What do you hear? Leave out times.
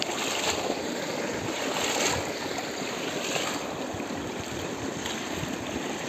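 Irrigation pump's outlet pipe gushing water into a concrete tank, a steady rushing of water that slowly fades as water runs on along a field channel. Later come several short sharp strikes of a spade chopping into soil and the base of a banana plant.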